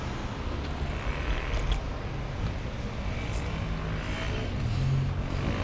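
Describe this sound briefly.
City street traffic noise, steady throughout.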